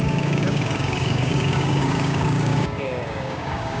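Small motorcycle engine of a passenger tricycle running steadily, its sound dropping away about three seconds in.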